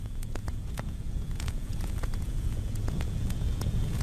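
Steady low rumbling noise dotted with irregular sharp crackles, several a second.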